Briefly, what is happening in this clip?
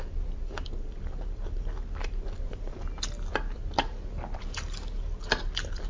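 Close-miked chewing and biting of cooked sea snail meat, with wet mouth sounds and many sharp clicks scattered throughout, over a steady low hum.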